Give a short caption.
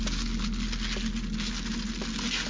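Plastic figure packaging being handled and unwrapped: a dense run of crinkling and crackling with small clicks and taps of hard plastic parts.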